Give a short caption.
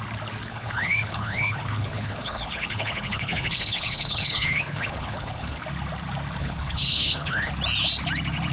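Shallow stream running over rocks, with birds chirping in thin rising and falling whistles.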